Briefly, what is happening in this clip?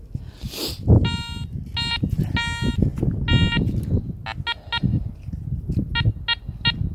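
Metal detector beeping in short bursts of one fixed pitch, some clipped, some held longer, in clusters as the coil is swept over buried metal in wet beach sand. Wind rumbles on the microphone underneath.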